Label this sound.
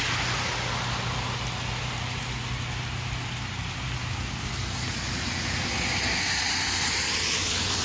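road traffic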